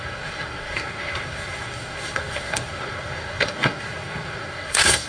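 Pneumatic pin nailer run off an air compressor, firing into wooden trim on the table edge: one sharp, loud double crack about four and a half seconds in, after a few small clicks of handling the tool and trim.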